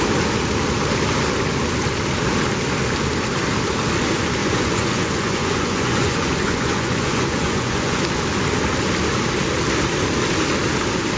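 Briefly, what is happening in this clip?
Steady, loud rush of river water pouring down a rocky waterfall and splashing over cascades.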